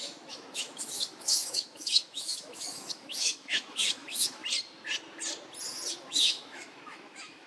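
Newborn macaque crying: a rapid run of short, shrill, high-pitched squeals, about three a second, easing off briefly near the end before starting again. It is an infant's distress call for its mother.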